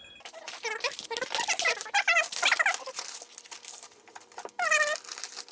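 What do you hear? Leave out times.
Newspaper and painter's tape being handled while masking a plastic toy car body: paper crinkling and rustling, with several short, high squeaks that bend in pitch.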